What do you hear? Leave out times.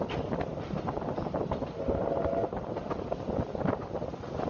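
Narrow-gauge steam train carriage running along the line, its wheels clattering over the rails in a continuous, irregular rattle.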